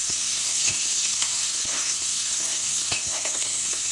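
Chopped onions sizzling in hot oil in a pressure cooker, stirred with a metal spoon that clicks and scrapes against the pot a few times.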